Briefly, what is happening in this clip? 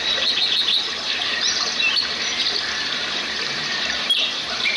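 Rocky mountain stream rushing over boulders, a steady hiss of water, with songbirds calling over it.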